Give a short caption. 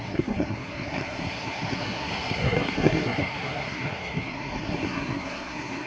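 Spider excavator's diesel engine and hydraulics running under load with a steady hum as the machine works its boom and legs.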